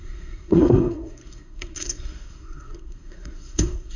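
Steel differential parts handled on a wooden workbench: a heavy thud about a second in, then light metal clinks, and a sharp clink near the end as a bearing carrier is fitted onto the housing.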